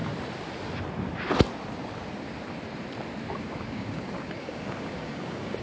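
Steady rushing noise of running creek water, with one sharp knock about one and a half seconds in, the loudest sound here.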